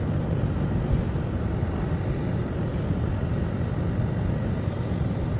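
Steady low rumble of a car's engine and tyres heard from inside the cabin while driving slowly on wet pavement.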